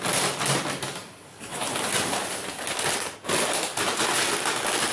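A large paper instruction sheet rustling and crinkling in irregular bursts as it is handled and folded, with brief lulls in between.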